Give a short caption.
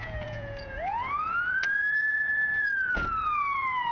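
Fire engine siren wailing as it approaches.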